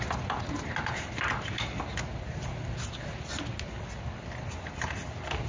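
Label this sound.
hand work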